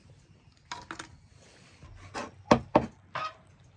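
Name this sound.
tongs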